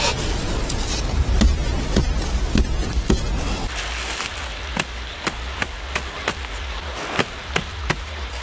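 Axe chopping wood: four heavy strokes about half a second apart, then a run of lighter, quicker strokes.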